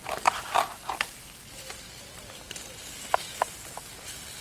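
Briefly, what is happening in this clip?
Bacon sizzling steadily in a frying pan over a campfire. About six short bouts of a knife sawing through a crusty loaf, with the blade clicking against the wooden board, stand out above it.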